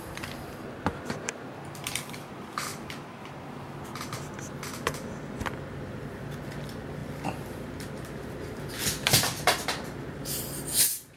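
Handling noise as things are moved on a desk: scattered light clicks and knocks over a steady room hum, with a cluster of louder knocks and rustling about nine seconds in, ending in a sharp drop in level.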